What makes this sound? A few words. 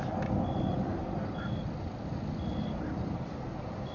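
bird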